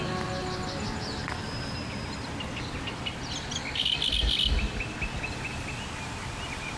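Birds chirping and calling, with insects: quick series of short chirps, and a louder, buzzy cluster of calls about three and a half seconds in.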